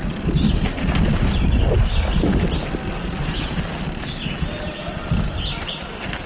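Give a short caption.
Mountain bike rolling over a dirt and gravel trail, with uneven rumbling wind noise on a helmet-mounted camera.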